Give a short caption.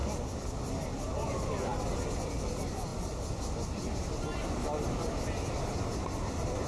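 Steady low outdoor rumble with faint, distant voices coming and going, and a few sharp knocks scattered through it.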